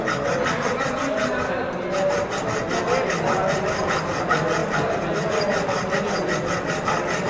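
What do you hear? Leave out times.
Hand hacksaw cutting a 1-inch metal pipe clamped in a bench vise, the blade going back and forth in steady, continuous strokes.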